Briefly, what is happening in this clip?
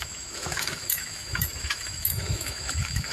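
Mountain bike rolling over a rough gravel trail: irregular rattles and clicks from the bike, with low rumbling bumps as it rides over the uneven surface.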